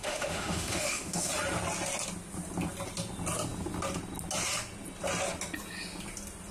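Metal ladle stirring thick tamarind-sugar chutney in a metal kadai, scraping and clinking against the pan at irregular intervals as the chutney cooks down toward a syrup.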